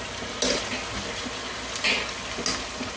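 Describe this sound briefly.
Metal tongs clicking and scraping against a pan and each other as chicken pieces are turned, several sharp clicks over a steady low hiss.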